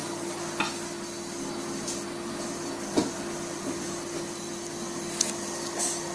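Room tone: a steady, even hum with a few faint clicks, the loudest about three seconds in.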